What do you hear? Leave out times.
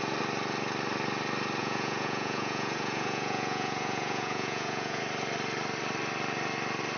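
Small petrol engine running steadily at an even speed, typical of a portable water pump draining the ditch.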